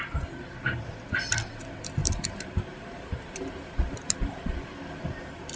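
Small grey plastic parts of a snap-together tank model being handled and pressed into the hull frame: irregular sharp plastic clicks and light taps, a few close together around the middle.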